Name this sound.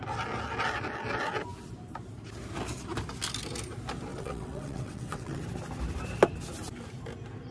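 drawing board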